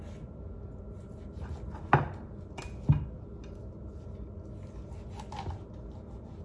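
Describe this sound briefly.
Knife knocking on a cutting board while a whole fish is being cut, in irregular sharp knocks.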